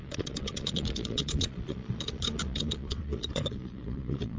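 Hand socket ratchet clicking in quick runs as a 10 mm bolt under the car's side skirt is turned out; the clicking stops about three and a half seconds in.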